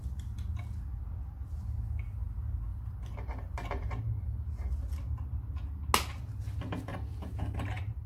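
Small metallic clicks and scrapes as locking pliers work a drum parking-brake shoe return spring into place, with one sharp metallic snap about five and a half seconds in as the spring goes on. A steady low hum runs underneath.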